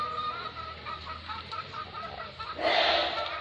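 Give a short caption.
Caged lories, a black-capped lory and an ornate lorikeet, calling with thin gliding whistles and chattering notes.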